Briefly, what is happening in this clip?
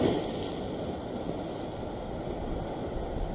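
Ocean surf washing against a rock ledge, a steady rushing wash with wind on the microphone.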